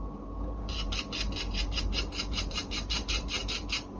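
Quick back-and-forth scrubbing of a phone's circuit board, wiping the pads clean after excess solder has been removed. About six or seven scratchy strokes a second, starting about a second in and stopping near the end.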